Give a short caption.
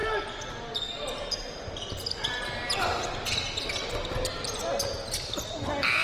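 Basketball bouncing on a hardwood gym floor amid indistinct voices of players and spectators, echoing in a large hall.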